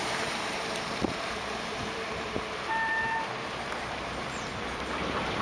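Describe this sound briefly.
Road traffic of motorbikes, scooters and cars passing steadily.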